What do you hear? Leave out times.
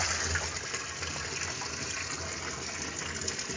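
Hot water streaming and dripping out of a soaked net bag of boiled paddy straw back into a metal drum as the bag is lifted clear.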